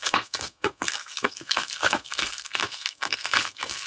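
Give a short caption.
Large batch of crunchy, bubbly fluffy slime being squeezed and kneaded by hand.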